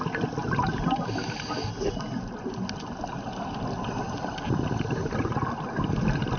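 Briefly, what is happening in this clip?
Scuba regulator breathing heard underwater.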